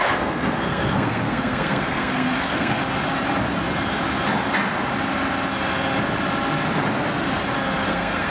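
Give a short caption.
Volvo EC 950F demolition excavator running under load as its MBI SH 1100R scrap shear works scrap metal. The engine and hydraulics run steadily, with a few sharp metal knocks and clanks from the shear.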